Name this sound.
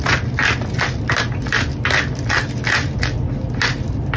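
pepper grinder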